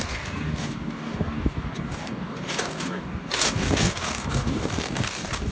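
A person chewing a big mouthful of sub sandwich close to the microphone, with small wet clicks of the mouth and a low outdoor rumble behind it.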